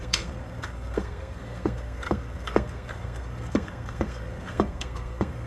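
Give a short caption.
Scattered small clicks and taps of hands working on an opened rack-mount audio interface, handling its boards, sliders and jack connectors, over a low steady hum.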